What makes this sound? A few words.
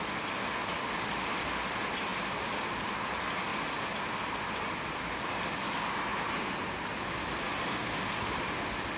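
rain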